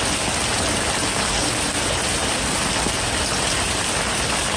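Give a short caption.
Steady rain falling, an even wash of raindrops on surfaces that keeps up without let-up.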